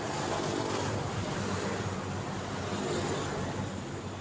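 A motorcycle passing close by: engine and tyre noise rise to a peak just before a second in and fall away sharply as it goes past. A second, fainter vehicle passes about three seconds in, over a steady low hum of distant traffic.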